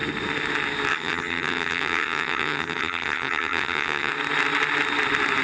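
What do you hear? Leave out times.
DJI Flame Wheel quadcopter's electric motors and propellers running in flight, heard from the camera on the frame: a steady buzz over propeller-wash hiss. The pitch wavers up and down with throttle changes during lift-off and early flight.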